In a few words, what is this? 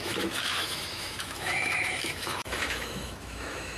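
potatoes in pot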